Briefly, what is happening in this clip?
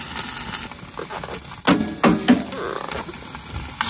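Red-hot stones sizzling against meat inside a metal milk can, steam hissing, as more stones go in for khorkhog.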